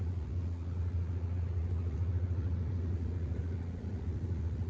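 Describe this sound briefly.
A steady low engine-like rumble with a droning hum, holding on throughout without letting up.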